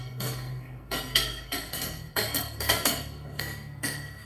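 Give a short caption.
Metal forks and spoons clinking and scraping on ceramic plates as people eat.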